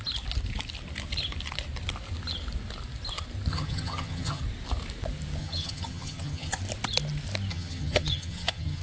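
Dog eating raw meat, chewing and smacking its mouth wetly, with several sharp crunches in the second half.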